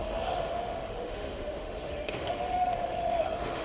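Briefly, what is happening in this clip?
Youth ice hockey play heard on the ice: skate blades scraping and cutting.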